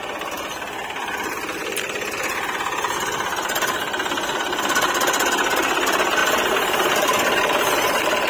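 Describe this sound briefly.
Eicher 380 tractor's diesel engine running with a knocking beat, growing steadily louder as the tractor drives closer.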